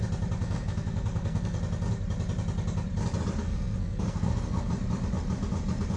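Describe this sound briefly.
1994 Harley-Davidson Road King's 80-cubic-inch Evolution V-twin running through a 2-into-1 exhaust, worked on light throttle.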